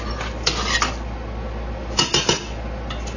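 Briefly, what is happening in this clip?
Metal spoon stirring and clinking against a stainless steel saucepan: scattered light clinks.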